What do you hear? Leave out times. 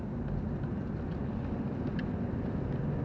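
A car being driven.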